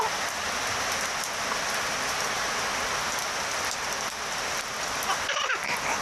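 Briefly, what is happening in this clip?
Steady rain falling on leaves and wet pavement.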